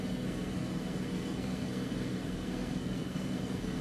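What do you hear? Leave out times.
Beechcraft Bonanza's six-cylinder piston engine and propeller droning steadily in flight, heard inside the cockpit, with a thin steady high-pitched tone above the drone.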